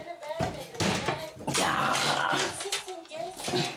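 A woman's voice talking in a small room, with a couple of short knocks as she moves about.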